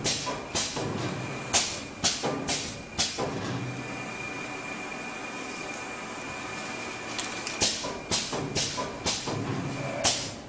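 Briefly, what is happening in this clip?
PLYG-650-A HEPA glass-fibre pleating machine running.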